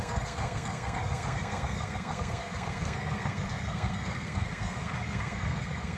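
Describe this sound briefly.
A steam-hauled passenger train, headed by BR Standard Class 5 locomotive No. 73082, running past close by with a heavy, continuous rumble. The sound fades slowly as the train draws away.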